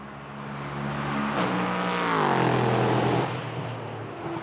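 An LMP3 prototype's Nissan VK56 V8 passing at speed. The engine note swells, its pitch falls as the car goes by about two seconds in, and it drops away sharply soon after. A steadier engine note from another car is heard fainter underneath.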